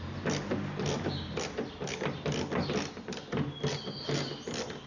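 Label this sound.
ratchet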